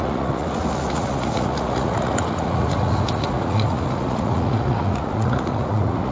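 Cats eating from plastic bowls: scattered small clicks of chewing food, over a steady low outdoor rumble.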